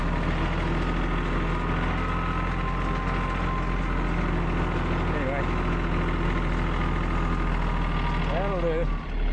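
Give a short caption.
Sub-compact tractor's diesel engine running as it tows a tipping trailer.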